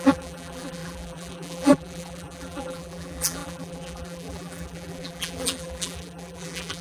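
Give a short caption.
An insect buzzing steadily.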